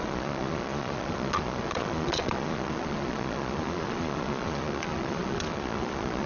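A hard plastic dial caliper case being shut: four sharp clicks and knocks close together about one and a half seconds in, then two lighter clicks a few seconds later as a second caliper case is handled, over a steady background hum.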